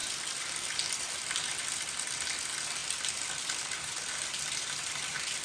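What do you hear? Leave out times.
Steady rain falling, an even hiss.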